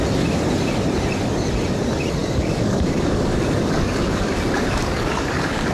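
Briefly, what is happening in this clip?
Ocean surf with wind on the microphone.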